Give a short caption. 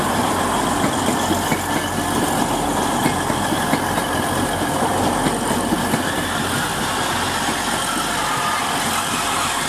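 A train running through a station.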